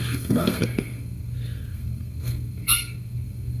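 A dog giving a faint whimper and then a short, high squeak about three seconds in, over a low steady room hum.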